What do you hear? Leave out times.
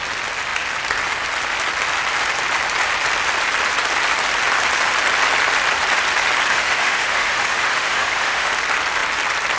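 Audience applause.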